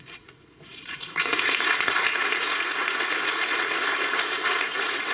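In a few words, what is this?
applause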